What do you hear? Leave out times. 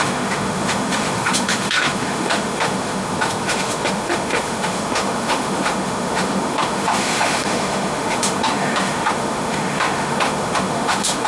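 Hybrid hens pecking grain.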